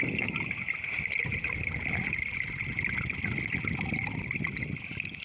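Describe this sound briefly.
Underwater water noise as a chatterbait lure is reeled past.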